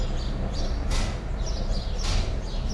Mladinska, Maribor, Slovenia - typing last textual fragment
rewriting 18 textual fragments, written at Karl Liebknecht Straße 11, Berlin, part of ”Sitting by the window, on a white chair. Karl Liebknecht Straße 11, Berlin”
window, typewriter, cafetera, birds, yard ambiance